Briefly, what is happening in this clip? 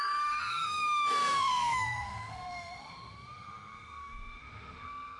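Sirens of two fire trucks, a rescue pumper and a ladder truck, sounding together as they pass, with overlapping wails and fast yelps. Steady low horn tones come and go, and diesel engine rumble swells as a truck goes by.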